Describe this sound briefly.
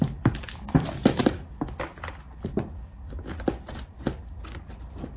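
Potting soil being poured and worked into small square plastic pots by hand: irregular rustling and gritty scraping, with light knocks of plastic.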